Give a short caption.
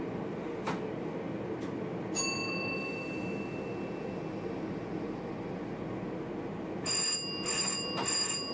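Steady running noise of a passenger train heard inside the driver's cab, with a few sharp clicks.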